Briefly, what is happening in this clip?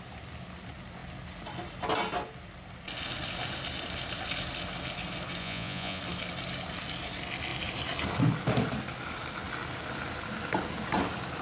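Turnip chunks frying in an onion and tomato masala with a steady sizzle, stirred with a wooden spoon that knocks sharply against the pot at irregular moments.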